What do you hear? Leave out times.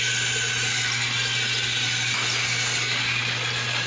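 Light clicks over a steady hiss and hum.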